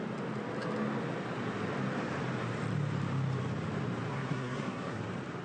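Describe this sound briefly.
Street traffic noise.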